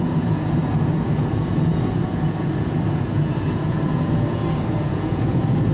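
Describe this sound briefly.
Steady low rumble of a moving car's engine and tyres, heard from inside the cabin while driving.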